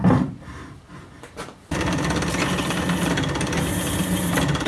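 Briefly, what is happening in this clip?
Scattered metal clinks and knocks of tools being handled.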